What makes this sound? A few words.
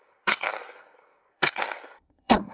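rifle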